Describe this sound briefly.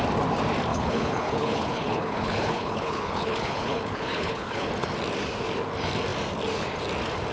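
Steady rush of bicycle tyres and wind while riding along a city road.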